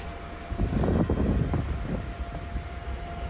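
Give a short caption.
Nagoya Municipal Subway 6000-series train heard from inside the car as it pulls out of a station.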